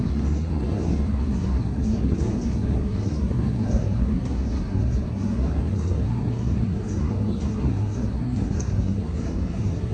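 Outdoor ambience: a steady low rumble and hum under short, high chirps repeating about twice a second.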